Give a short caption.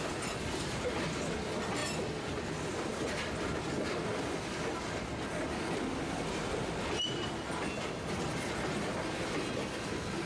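Freight train's covered hopper cars rolling past at close range: a steady rumble of steel wheels on rail with clicking over the rail joints, and a few brief, faint high wheel squeals.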